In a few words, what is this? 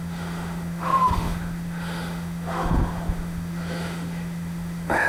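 breathing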